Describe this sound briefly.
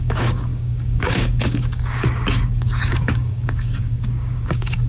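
Baseball cards being flipped through by hand: irregular soft clicks and slides of card stock as they are pulled off a stack.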